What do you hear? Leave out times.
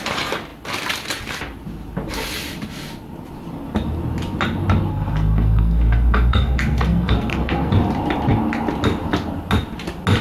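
Clear plastic zip-lock bag crinkling and rustling in intermittent patches as it is handled with butter slices inside.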